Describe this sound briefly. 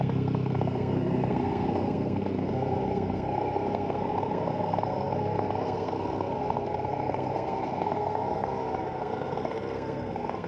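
32cc two-stroke petrol engine of a large-scale RC buggy running at a steady idle.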